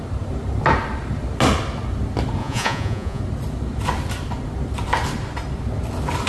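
Kitchen knife knocking on a cutting board in slow, irregular single chops, about ten sharp knocks, the loudest about a second in.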